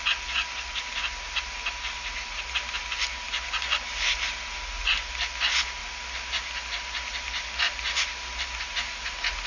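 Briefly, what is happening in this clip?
TWSBI ECO fountain pen with an extra-fine nib scratching across paper in handwriting, a quiet run of short, irregular strokes.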